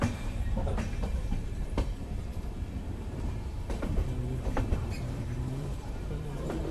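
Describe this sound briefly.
Passenger train coaches rolling over the yard tracks, heard from aboard at the open door: a steady low rumble of wheels on rail.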